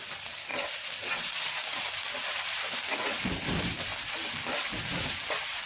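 Sliced onions and chopped green chillies sizzling gently in oil in a non-stick frying pan, while a metal fork stirs them, clicking against the pan a few times.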